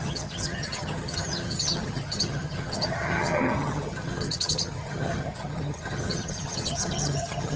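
A water buffalo being hand-milked into a nearly full steel bucket of frothy milk, with birds chirping throughout. A short call rises and falls about two and a half seconds in.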